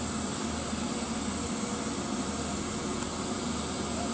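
Steady hiss of steam from the LMS Stanier Black Five steam locomotive 44871, over a low hum.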